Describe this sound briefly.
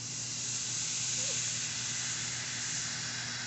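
Battery acid fizzing as baking soda is poured in: a faint, steady hiss of bubbling foam, the sign of the acid being neutralized and giving off gas.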